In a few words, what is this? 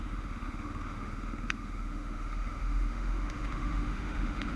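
motorcycle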